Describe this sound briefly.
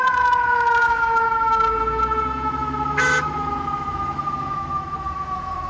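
Fire engine's mechanical siren wound up to a high wail.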